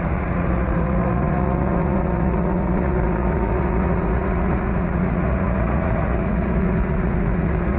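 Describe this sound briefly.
Lotus Elise 111R's Toyota 2ZZ-GE four-cylinder engine with a Larini Stage 2 exhaust, pulling hard at track speed and heard from on board the car.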